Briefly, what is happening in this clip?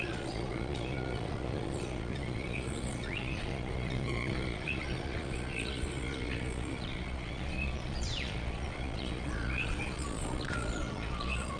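Many small birds chirping and calling, short overlapping calls and quick sweeping notes, over a steady low hum.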